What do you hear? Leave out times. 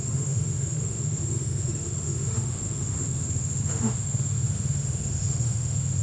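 Steady, high-pitched insect drone over a steady low hum.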